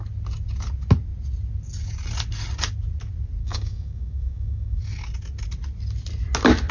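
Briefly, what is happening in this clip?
Large scissors snipping through paper in short cuts.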